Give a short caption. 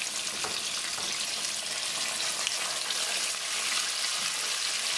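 Flour-dusted whole red snappers shallow-frying in hot vegetable oil.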